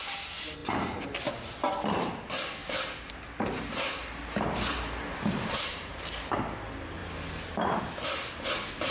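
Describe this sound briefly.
Mason's steel trowel and straightedge bar working fresh cement plaster on a concrete block: repeated rough rubbing and scraping strokes with sharp taps in between.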